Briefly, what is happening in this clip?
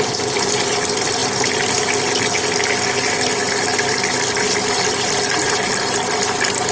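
Giantex EP23113GB top-loading washing machine on its rinse: water running steadily into the tub.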